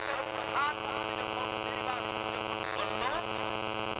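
A man's preaching voice, amplified through microphones and a public-address system, with a loud steady electrical mains hum running under it.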